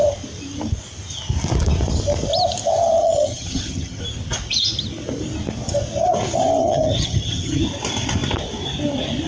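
A dove cooing in the background: a short low coo phrase twice, about four seconds apart. Brief faint high chirps of a small bird and a few soft knocks come in between.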